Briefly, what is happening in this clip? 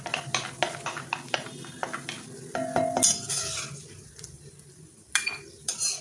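Wooden spatula stirring cashews frying in hot fat in an iron kadai: frequent taps and scrapes against the pan over a light sizzle.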